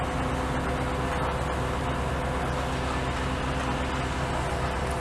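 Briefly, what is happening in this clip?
Flatbed tow truck's engine running steadily with a whine from its winch as a crashed SUV is pulled up the tilted bed.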